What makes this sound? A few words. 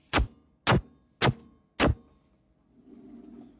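metal tapping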